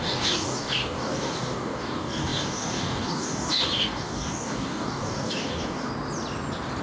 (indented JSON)
{
  "title": "Contención Island Day 55 outer northeast - Walking to the sounds of Contención Island Day 55 Sunday February 28th",
  "date": "2021-02-28 07:28:00",
  "description": "The Poplars Roseworth Avenue The Grove Moor Road North St Nicholas Avenue Rectory Grove Church Road Church Lane\nSparrow chatter\nacross small front gardens\nbehind low walls\nCars parked\non the south side of the lane\na lone walker passes by\nLost mortar below roof tiles\na sparrow flies to the hole",
  "latitude": "55.01",
  "longitude": "-1.61",
  "altitude": "57",
  "timezone": "Europe/London"
}